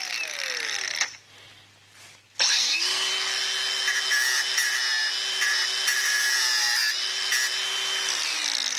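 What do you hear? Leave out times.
Hercules cordless angle grinder grinding off the sticking-out ends of hardened steel screws in an oak bench top, its motor whine steady under the load.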